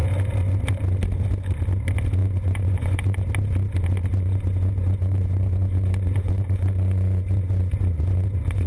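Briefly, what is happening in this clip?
Road vibration and wind on a seat-post-mounted action camera on a moving bicycle: a steady low rumble with frequent small rattling knocks as the wheels go over bumps in the path.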